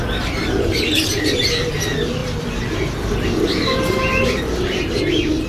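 Caged birds calling together: pigeons cooing underneath, with small finches chirping and a few short whistled notes over the top.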